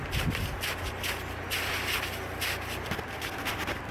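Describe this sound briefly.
Irregular crunching and scraping footsteps of plastic snowshoes stamping in soft, granular snow, trying to pack it down; the warm weather has loosened the snow so it will not firm up.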